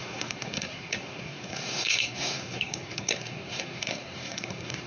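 Light metallic clicks and clinks of small metal parts being handled, irregular, with a louder cluster about two seconds in.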